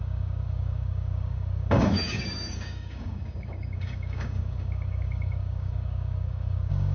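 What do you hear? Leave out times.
Locomotive of a standing freight train running with a steady low hum.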